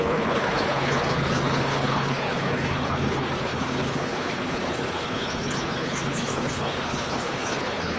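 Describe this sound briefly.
A steady low mechanical hum under a continuous rushing noise.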